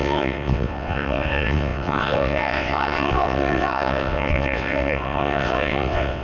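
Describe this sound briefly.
Men's voices calling and shouting across a five-a-side pitch, with a few dull thuds of the football being kicked.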